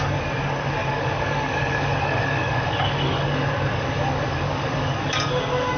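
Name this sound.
spoon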